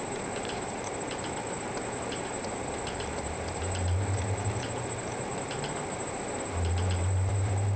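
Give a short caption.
Steady, regular ticking, clock-like, over a constant room hiss with a faint high-pitched whine.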